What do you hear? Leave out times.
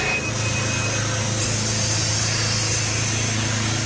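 CNC metal spinning lathe running, its forming roller pressed against the spinning metal workpiece on the mandrel: a steady machine hum with a thin high tone, and several brief rasping surges as the roller works the metal.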